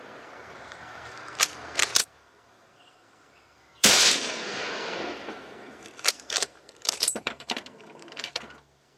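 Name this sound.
rifle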